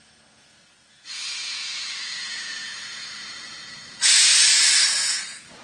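Steam hissing from Conway Scenic's 0-6-0 steam locomotive 7470 as it stands. A steady hiss begins about a second in, with a faint falling tone in it. It is followed about three seconds later by a louder, harsher burst of steam that lasts about a second and then dies away.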